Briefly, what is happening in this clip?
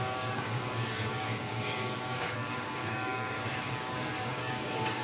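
Electric dog-grooming clipper running with a steady buzz.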